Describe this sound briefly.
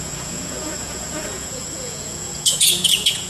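Steady high-pitched insect chorus.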